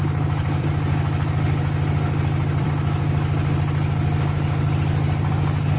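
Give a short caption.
Band sawmill running steadily, its blade cutting lengthwise through a log on the carriage, over the machine's low drone.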